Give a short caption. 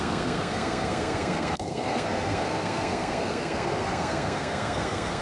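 Ocean surf: waves breaking on the reef and washing in over the shore rocks as a steady, unbroken rush.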